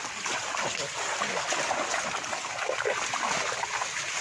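Water sloshing and splashing around a person wading chest-deep and working a fishing net, with a sharp click about a second in.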